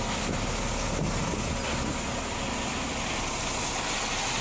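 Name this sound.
truck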